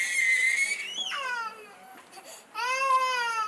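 Toddler crying in two long, high-pitched wails, the second starting about two and a half seconds in.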